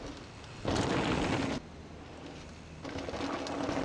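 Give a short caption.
Mountain bikes ridden down a dirt forest trail past the microphone: several loud stretches of tyre noise on dirt, with sharp knocks over bumps.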